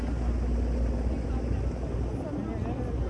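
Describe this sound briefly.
Fountain jets splashing into a stone basin as a steady rush of falling water, over a constant low engine hum of street traffic.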